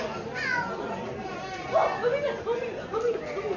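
Children's voices as they play, with other people chattering around them; several short, high-pitched calls come about one and a half seconds in.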